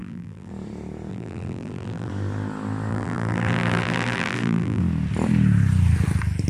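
Bajaj motorcycle's small single-cylinder engine as the bike rides up, passes close by about three and a half seconds in and pulls away, the engine note swelling as it goes past.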